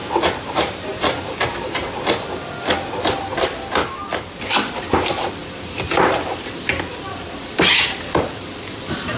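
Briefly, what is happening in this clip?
Chef's knife dicing bell peppers on a thin plastic cutting mat: quick, irregular taps of the blade striking the board.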